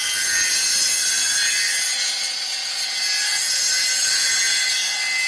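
Circular saw disc on a homemade copying machine, driven by an electric motor, cutting a wooden propeller blank along a template: a steady, high-pitched sawing noise. The blade has gone slightly dull, which the builder says leaves a fuzzy cut.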